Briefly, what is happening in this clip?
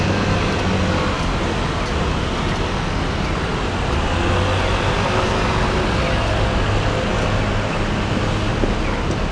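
Steady road traffic.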